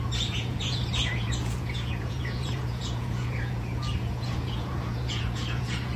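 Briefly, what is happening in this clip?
Small birds chirping in quick, short notes.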